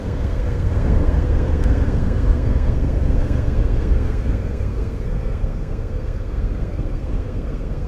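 Suzuki V-Strom 650's V-twin engine running while riding, under heavy wind noise on the camera microphone. It starts abruptly just after the beginning and stays steady.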